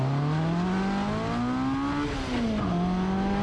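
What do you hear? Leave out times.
Reliant 750cc four-cylinder race engine of a Jeffrey Mk3b sports racer, heard from the cockpit: steady revs on the line.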